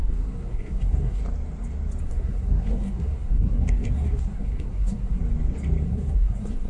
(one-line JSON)
{"title": "Utena, Lithuania, inside the flag pole", "date": "2022-07-28 16:35:00", "description": "Bicycling with my son. Stopped for coffe at local stadium. I saw three flagpoles nearby, went to checl for sound:) A pair of little holes in the pole - just right place to put my micro Uši mics...", "latitude": "55.52", "longitude": "25.61", "altitude": "107", "timezone": "Europe/Vilnius"}